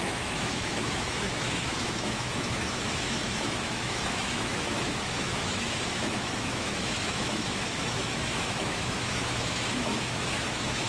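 Steady assembly-line hall ambience: an even hiss of machinery and air handling with a low machine hum underneath, which grows a little stronger about nine seconds in.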